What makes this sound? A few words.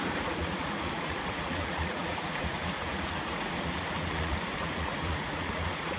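rushing noise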